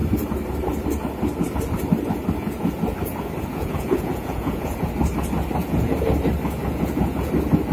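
Old wooden passenger carriage of a steam-hauled train running along the track: a steady rumble of the wheels on the rails, with scattered clicks.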